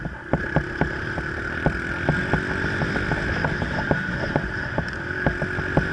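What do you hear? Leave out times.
Small four-stroke single-cylinder dirt bike engine, a Honda XR70, running under the riding camera.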